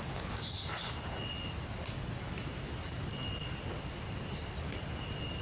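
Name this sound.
insects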